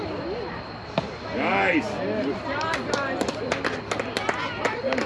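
Voices around a youth baseball field, with one shout about one and a half seconds in. A single sharp knock comes just after half a second in, and a run of irregular sharp clicks or knocks follows in the second half.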